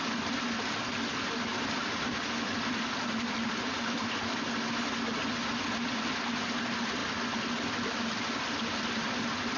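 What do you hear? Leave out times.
Mountain valley stream flowing, a steady, even rush of water.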